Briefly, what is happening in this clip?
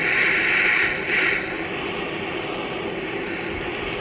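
Multi-jet butane torch lighter burning with a steady rushing hiss.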